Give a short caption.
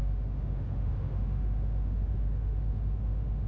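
Inside the cab of a 2021 MAN TGX 18.470 truck on the move: its straight-six diesel runs with a steady low drone.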